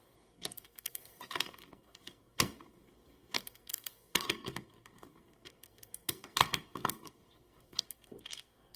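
Ratchet wrench clicking in short irregular spurts as nuts are backed off the bus bar studs of a Victron Lynx Distributor, with small metal clinks of nuts and washers being lifted off by hand near the end.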